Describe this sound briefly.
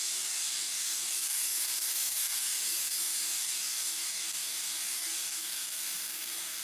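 Compressed-air firefighting skid unit discharging through its hose nozzle: a loud, steady rushing hiss, with a steady low engine hum underneath.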